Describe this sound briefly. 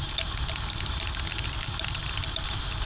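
Wind rumbling over the microphone of a motorcycle riding at speed on a wet road, with many raindrops ticking sharply on the camera housing and the engine running underneath.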